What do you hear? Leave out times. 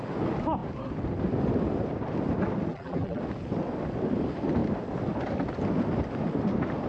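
Wind buffeting the camera microphone, mixed with tyre rumble and bike rattle, as a mountain bike descends a dirt trail at speed.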